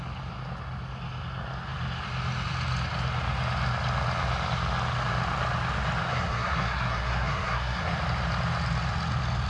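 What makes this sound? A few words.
aircraft engine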